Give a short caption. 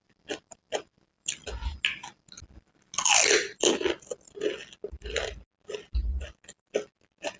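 Pani puri (golgappe) being eaten whole.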